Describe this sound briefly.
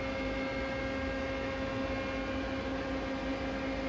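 Steady hum of a powered-up, idling Mori Seiki CL-200B CNC turning-center lathe, several steady tones over a low rumble with nothing cutting.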